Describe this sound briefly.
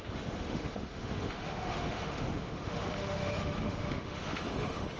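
Suzuki V-Strom 650's V-twin engine running on a dirt trail, rising and falling with the throttle. Wind noise on the microphone and frequent knocks and rattles from the bike and camera jolting over bumps.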